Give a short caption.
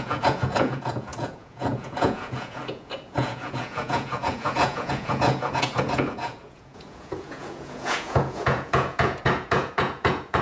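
Hand tools cutting white oak in repeated scraping and paring strokes.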